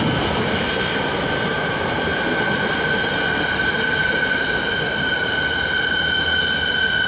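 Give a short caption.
Siemens electric suburban train (EMU) running past on the rails with a steady rumble.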